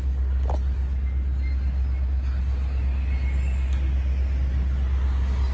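Freight train of grain cars rolling slowly past, a steady low rumble throughout, with a single faint click under a second in.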